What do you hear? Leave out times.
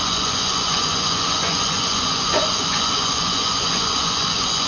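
Gas hob burner burning with a steady, quiet hiss.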